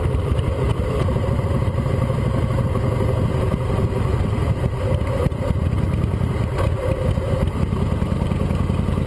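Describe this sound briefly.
Custom Harley-Davidson V-twin motorcycle engine running as the bike rides slowly through city traffic.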